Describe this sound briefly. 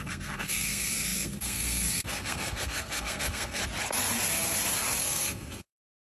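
A detailing brush scrubbing foam-covered car surfaces in quick back-and-forth strokes, giving a wet, bristly rubbing.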